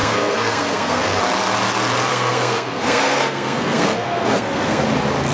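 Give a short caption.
Monster truck engines, the Chevy-powered Speed Energy Bigfoot #19's among them, revving hard as the trucks race. The pitch climbs and drops again and again.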